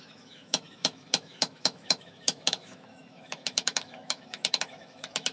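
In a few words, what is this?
mallet and chisel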